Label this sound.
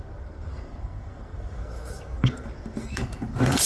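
tire air leak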